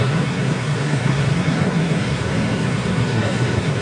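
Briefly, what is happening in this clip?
Street traffic in heavy rain: a steady hiss of rain with engines running underneath.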